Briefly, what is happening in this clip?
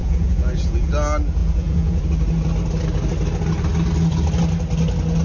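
Rebuilt 350 cubic-inch V8 of a 1967 Chevrolet Camaro, fitted with headers, idling steadily.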